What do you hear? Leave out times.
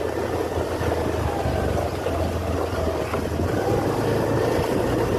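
Scooter running at road speed, its small engine humming under steady road and wind noise.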